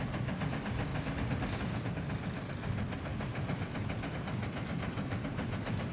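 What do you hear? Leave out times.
Steam engine of a road steam locomotive on a rubber-tyred truck chassis running, its exhaust chuffing in rapid beats that grow a little louder.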